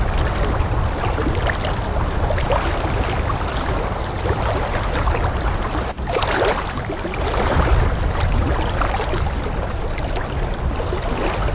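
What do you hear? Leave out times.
Water lapping and splashing around a small boat under way, swelling louder a few times. A faint, high, evenly repeating ticking runs underneath.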